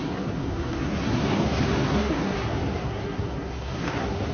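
Small waves washing onto a pebble shore, swelling to a louder surge about halfway, with wind rumbling on the microphone.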